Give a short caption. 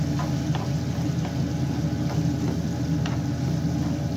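Browned vermicelli noodles sizzling in a little water in a nonstick frying pan as a spoon stirs and scrapes them.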